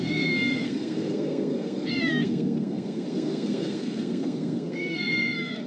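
A cat meowing three times: a long, level meow, a short meow that rises and falls, then another long meow, all fairly high-pitched. A steady low rushing noise runs underneath.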